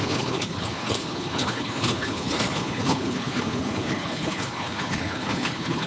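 Kiddie amusement-ride train rolling round its small circular track, its wheels clicking irregularly over the rail joints under a steady rumble.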